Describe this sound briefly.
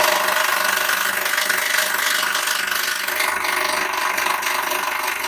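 Hydraulic press running steadily as the ram comes down on a metal pipe.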